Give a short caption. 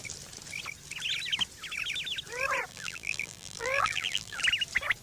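Quail (batair) calling over and over: short, sharp call notes in quick runs and clusters, repeated without a break.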